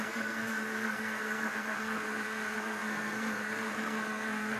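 Electric countertop blender running steadily at one pitch, blending blackberry juice.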